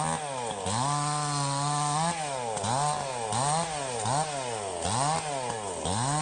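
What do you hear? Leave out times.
Chinese clone of a Stihl MS 270 two-stroke chainsaw cutting through a fallen tree trunk.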